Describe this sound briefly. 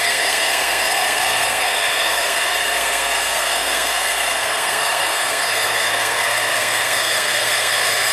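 Steady mechanical whirring with hiss, unchanging throughout.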